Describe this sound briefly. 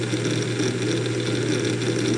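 WD Caviar Black 7200 rpm hard drive spinning with a steady hum, with a few faint head seek clicks.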